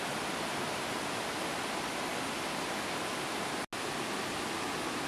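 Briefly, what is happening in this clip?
Vazhachal Falls in monsoon spate: a steady rush of muddy whitewater pouring over and around rocks.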